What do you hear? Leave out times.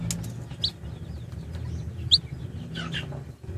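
Hatching chicks peeping in a few short, high cheeps, with scattered sharp clicks and taps, over a low hum.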